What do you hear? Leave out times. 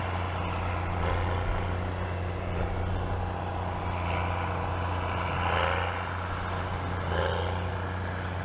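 New Holland T7040's six-cylinder diesel engine running steadily under load while pulling a large square baler.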